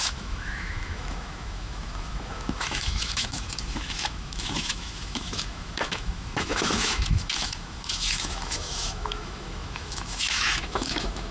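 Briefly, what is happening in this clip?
Paper rustling as a leaflet and an instruction manual are handled and their pages turned, in short scattered rustles and flicks.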